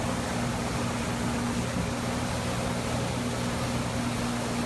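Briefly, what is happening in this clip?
Yamaha 232 jet boat's engines running steadily under way while towing a rider, a low even hum under a rush of water and wind.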